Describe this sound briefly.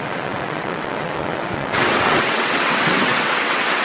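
River water rushing over rocks in a small rapid.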